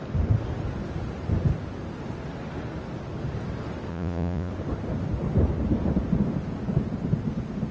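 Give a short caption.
Steady rain with rolling thunder rumbling low underneath.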